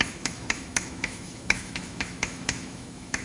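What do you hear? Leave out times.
Chalk writing on a blackboard.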